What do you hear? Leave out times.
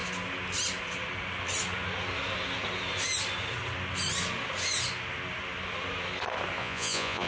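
Homemade all-metal RC tractor chassis crawling over a loose wheel: its gear motors hum steadily.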